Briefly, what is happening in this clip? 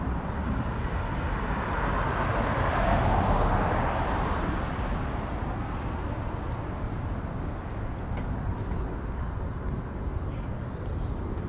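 Road traffic on a busy highway, cars passing in a steady stream.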